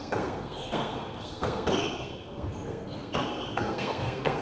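Squash ball knocks, sharp and irregular with an echoing tail, mixed with short high squeaks of court shoes on the hardwood floor.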